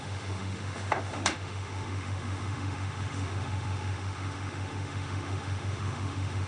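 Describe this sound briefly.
Luxor WM 1042 front-loading washing machine in an unbalanced spin.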